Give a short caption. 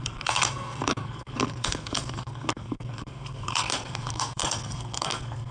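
Crunchy bites and chewing of hard frozen chocolate pieces.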